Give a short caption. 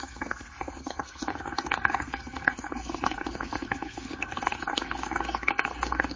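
Blowing through a straw into a bowl of dish soap, water and paint.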